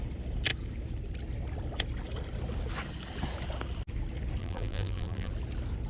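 A baitcasting reel being handled and wound, giving a few short sharp clicks over a steady low rumble.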